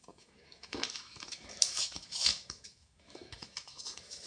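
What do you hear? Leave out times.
Cardboard package of a tempered-glass screen protector being torn open by hand in irregular rips and crinkles, because it will not open along its tear line.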